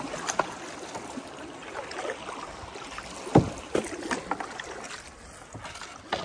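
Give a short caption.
Canoe being paddled on calm water: wooden paddle strokes dipping and pulling through the water with splashes and dripping, irregularly spaced.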